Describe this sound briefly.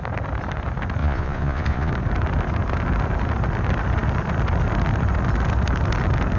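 Car driving at road speed: steady road and engine rumble with wind rushing over the microphone.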